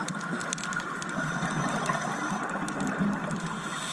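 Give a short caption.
Steady underwater water noise, a gurgling hiss with a faint steady tone in it.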